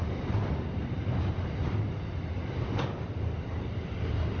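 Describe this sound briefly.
Freight train wagons rolling past at speed: a steady heavy rumble of steel wheels on rail, with sharp irregular clicks from the wheels over rail joints.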